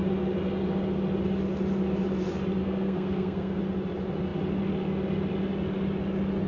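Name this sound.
boat engine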